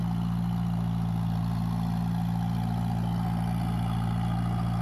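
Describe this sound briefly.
Massey Ferguson 185 tractor's four-cylinder diesel engine running steadily while working a rice paddy.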